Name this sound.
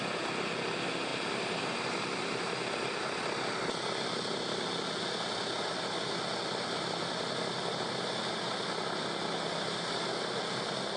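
aircraft engine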